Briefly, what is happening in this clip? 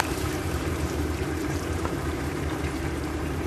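Chicken, carrots and celery simmering in tomato sauce in a non-stick pan: a steady bubbling with a constant low hum underneath.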